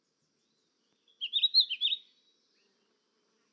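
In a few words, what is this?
bird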